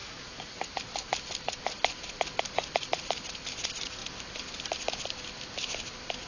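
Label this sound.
salt grinder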